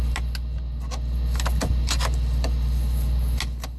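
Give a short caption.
Screwdriver clicking and scraping in the shift-lock release slot of a 2008 Chrysler Town & Country while the gear lever is worked, trying to free the shifter into neutral: scattered light metallic clicks and rattles over a steady low rumble.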